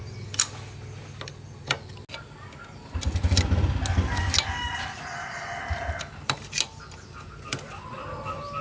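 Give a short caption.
A rooster crowing several times, with sharp clicks and knocks in between.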